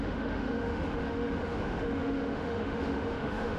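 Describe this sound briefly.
Inside the cabin of a Kelana Jaya line LRT train running on its linear induction motors: steady rolling noise with a motor whine.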